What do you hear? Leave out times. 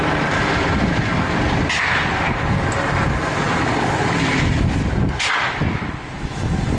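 Narrow-gauge steam locomotive turning on a depot turntable.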